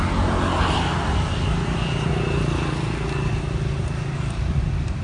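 Steady, distant engine drone over a low rumble.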